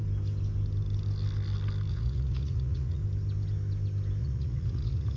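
Steady low mechanical hum with a few overtones, from a pond aerator's motor running on the lake, with a few faint ticks over it.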